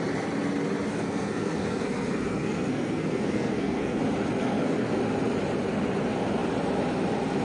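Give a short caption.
Farmtrac tractor's diesel engine running steadily at about 1,000 rpm.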